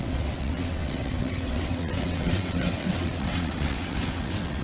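Freight train cars rolling past: boxcars and covered hoppers going by on steel wheels, a steady, unbroken rail noise.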